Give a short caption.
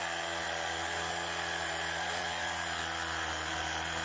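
Redcat Lightning STK RC car's electric motor and drivetrain whining at full throttle while its tyres spin in place against asphalt in a burnout.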